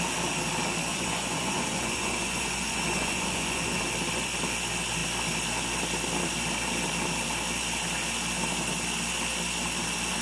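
Small press-top electric blender running steadily under hand pressure, blending frozen strawberries and yogurt into a smoothie mix. The motor cuts off suddenly near the end.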